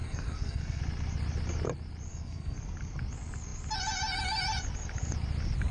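Harley-Davidson Street 750 V-twin running at low speed under a steady low rumble of engine and wind on a helmet camera, with a single knock about two seconds in. About four seconds in a short, wavering, pulsing high-pitched call sounds for about a second.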